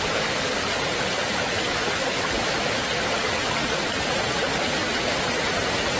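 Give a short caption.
Steady rushing outdoor ambience, an even hiss like flowing water, with a few faint ticks.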